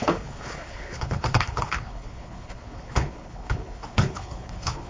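Typing on a computer keyboard: a quick flurry of keystrokes in the first two seconds, then single key presses every half second or so.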